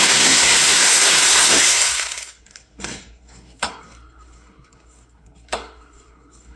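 A power tool runs for about two and a half seconds, backing out a fastener on the ATV's footwell brace, then cuts off. A few light metal clinks follow, two of them leaving a faint ringing tone.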